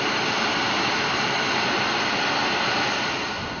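Steady jet-engine noise on a flight line: an even rush with a faint high whine, easing off slightly near the end.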